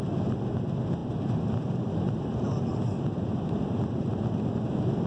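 Airliner cabin noise during take-off: the jet engines at full thrust ('al palo') with a steady, loud low rumble.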